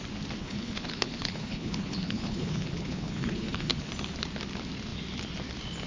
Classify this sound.
Soundscapes > Nature